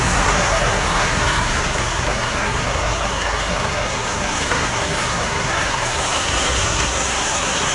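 Large tour bus's diesel engine idling, a steady low rumble.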